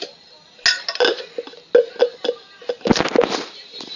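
Plastic toys handled and knocked against a hard stone floor: a few sharp knocks and clatters, with a quick cluster of them near the end.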